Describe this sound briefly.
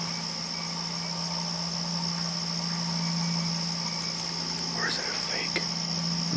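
Night insect chorus of crickets chirring in one continuous high-pitched band, over a steady low hum.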